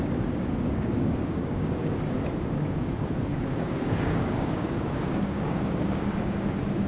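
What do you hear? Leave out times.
Midnight Express powerboat running on its outboard engines, mixed with the rush of water from its wake and wind on the microphone.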